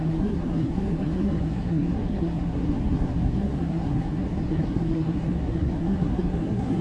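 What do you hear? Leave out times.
A steady low mechanical hum at one constant pitch, like a motor or engine running without change.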